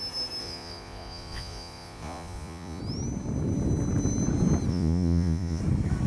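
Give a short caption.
Wind buffeting the microphone in gusts.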